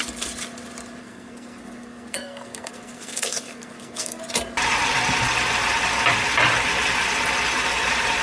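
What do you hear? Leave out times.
A kitchen knife cutting through green onion stalks onto a plastic cutting board: scattered sharp knocks, with quieter handling of the stalks between them.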